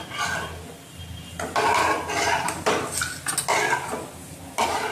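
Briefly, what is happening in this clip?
Steel spatula scraping and stirring a yogurt gravy in a non-stick frying pan, in irregular strokes with a few sharper clinks against the pan. The curd is kept stirred without a break so it does not split.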